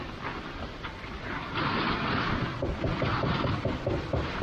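A hammer driving a nail into a timber frame post: about ten quick blows, roughly five a second, starting nearly three seconds in, each with a short ringing note. Before the blows comes a brief rustling noise.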